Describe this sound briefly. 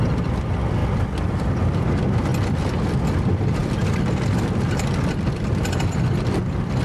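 Car driving on a rough gravel road, heard from inside the cabin: a steady low rumble of tyres and suspension on the loose gravel, broken by frequent short knocks and clatters as it jolts over the uneven surface.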